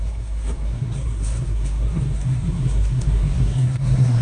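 Car engine running low and steady as the car creeps at walking pace and rolls to a stop, heard through the dash cam inside the car; the low rumble grows a little louder toward the end.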